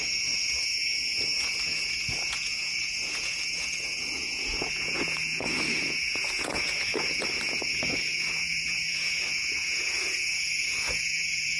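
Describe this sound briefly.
Steady chorus of night insects, an even high-pitched trill that never lets up. A few sharp knocks cut across it.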